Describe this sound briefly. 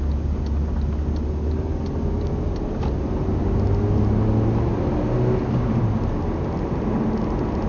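Honda Civic's engine and tyre roar heard from inside the cabin while driving, a steady low hum whose pitch climbs now and then as the car speeds up.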